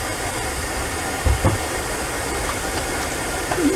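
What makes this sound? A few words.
face patting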